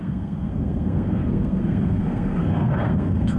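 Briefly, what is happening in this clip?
Low, steady rumble of a jet airliner's engines at an airport, mixed with wind buffeting the microphone.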